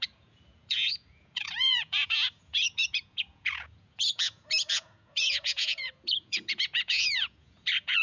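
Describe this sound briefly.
Long-tailed shrike (cendet) singing a fast, varied medley of short chirps, whistles, sweeping slurs and harsh squawky notes, in quick phrases with brief gaps.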